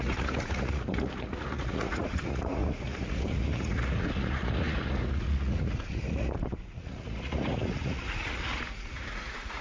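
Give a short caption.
Mountain bike descending a rough rock-and-dirt trail: wind buffeting the camera's microphone over the rumble of knobby tyres on dirt and rock, with the bike rattling and clattering over bumps. Loudness varies.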